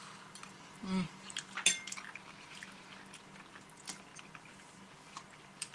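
Forks clinking and scraping on ceramic plates and the quiet mouth sounds of people eating pasta, with a brief hummed "mm" about half a second in.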